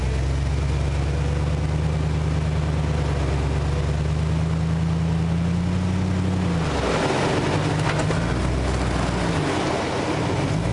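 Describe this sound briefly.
Jeep Grand Cherokee WJ's engine revving up and down under load as the 4x4 crawls over a steep ledge.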